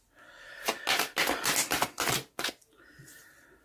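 A tarot deck being shuffled by hand: a quick run of sharp card snaps lasting about a second and a half, starting about a second in.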